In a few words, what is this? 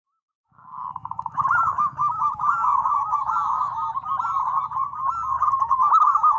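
zebra dove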